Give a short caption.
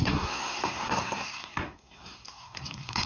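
A spoon stirring and mashing in a small plastic slime cup, a rapid run of small clicks, taps and scrapes as the little beads of the slime kit are crushed into the mix.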